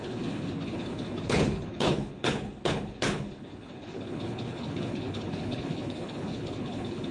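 Five sharp knocks on newly laid ceramic floor tiles in quick succession, each ringing briefly, over a steady low hum.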